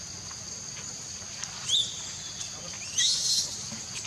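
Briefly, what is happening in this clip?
Steady high-pitched drone of insects.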